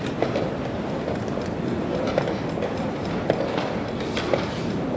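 Chess pieces set down sharply on the board and chess clock buttons pressed at a blitz pace: about five short clicks at irregular intervals over a steady hall murmur.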